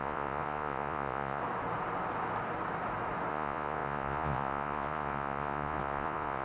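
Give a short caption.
Steady road noise of a car driving through a road tunnel, tyres and engine heard from inside the car.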